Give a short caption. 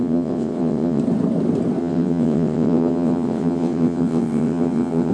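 British Rail Class 60 diesel locomotive's eight-cylinder Mirrlees engine running with a steady drone as the locomotive draws slowly to a stop with its train of tank wagons.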